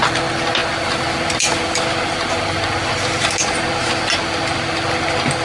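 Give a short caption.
Side cutters snipping the excess component leads off a soldered circuit board, about ten sharp clicks at irregular intervals.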